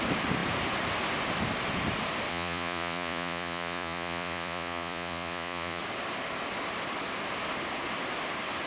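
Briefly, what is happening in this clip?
Pacific surf breaking and washing around rocks in a cove: a steady rushing that swells louder.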